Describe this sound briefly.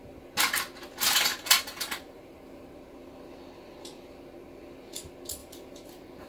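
Brief rustling and light clicking from hands working close to the microphone.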